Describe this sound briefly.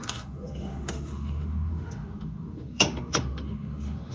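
Pliers clicking and scraping against copper refrigeration tubing as a tube is worked into a compressor's tube stub, with a few sharp metallic clicks spread through.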